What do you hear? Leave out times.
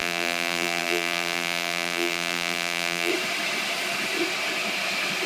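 3D printer printing.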